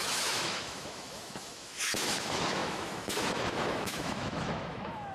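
Fireworks rockets from a rocket rack going off: two loud rushing hisses about two seconds apart, and several sharp bangs as the rockets burst, with crackling in between.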